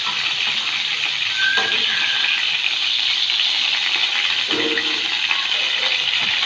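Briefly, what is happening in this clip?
Fish pieces sizzling in hot ghee in a wok, a steady hiss of frying.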